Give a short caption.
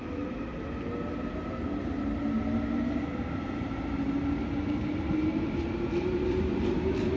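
Suin-Bundang Line electric train pulling out of the station, its traction motors giving a whine that rises steadily in pitch as it gathers speed, over the rumble of the wheels on the rails.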